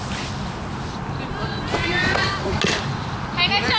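Two sharp knocks at a softball field, about half a second apart, the second louder. Faint voices start up near the end.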